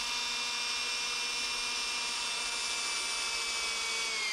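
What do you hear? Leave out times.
Cordless drill winding up and running steadily as it drills a pilot hole through a BTE Powerglide transmission case.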